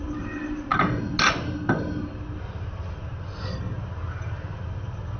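Three sharp metal clinks about a second apart as metal scooter CVT pulley parts are handled and set down, over a steady low hum.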